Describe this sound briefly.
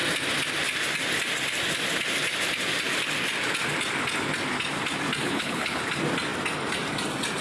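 Groundnut decorticator running and shelling peanut pods with a dense, steady rattle, driven by a flat belt from a stationary engine that keeps up a steady, regular knocking beat underneath.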